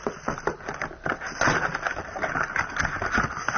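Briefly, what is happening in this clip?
A cardboard Yu-Gi-Oh trading-card value box being opened by hand: a run of small crackles and clicks of handled packaging.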